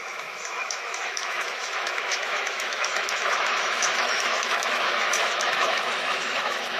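Jet engine noise from Alpha Jet trainers (twin Larzac turbofans) passing in formation: a broad rushing sound that swells over a few seconds to its loudest past the middle and eases off near the end, with scattered sharp crackles on top.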